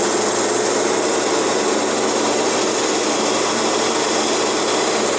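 Gryphon Zephyr ring saw running steadily, its water-cooled diamond ring blade grinding through a sheet of glass.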